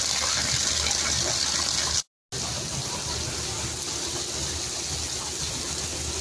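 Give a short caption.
Heavy rain falling steadily on wet ground and puddles, an even hiss.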